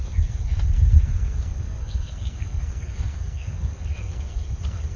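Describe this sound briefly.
Outdoor summer ambience: a steady high insect drone, a few short bird chirps and a low steady rumble, with occasional faint scrapes and clicks of a hand trowel digging soil.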